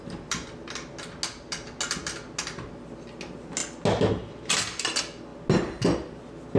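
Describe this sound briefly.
Metal parts of a Nemesis Arms ANSR bolt-action rifle clicking, knocking and clanking as it is stripped by hand for a caliber change, with parts taken off and set down on the table.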